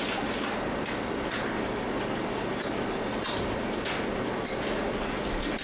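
Eating sounds: irregular soft clicks from chewing and lip-smacking on boiled seafood, with a sharper click near the end as chopsticks touch a glass bowl.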